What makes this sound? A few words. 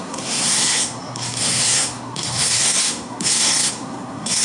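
wire brush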